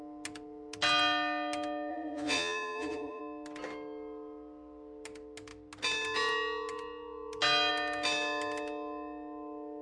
Hotel De Ville, Armentières, France - Armentières - Carillon
Armentières
Beffroi de l'hôtel de ville - carillon
Ritournelles automatisées pour 16h et 16h30